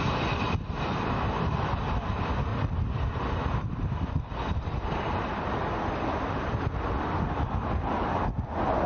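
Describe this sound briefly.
FS ALe642 electric multiple unit with its Le682 trailer pulling out and running away down the line: electric traction and wheels on the rails.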